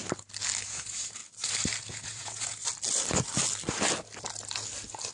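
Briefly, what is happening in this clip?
One-year-old pig chewing iceberg lettuce, crunching the leaves and smacking its lips in an irregular run of wet clicks and crunches.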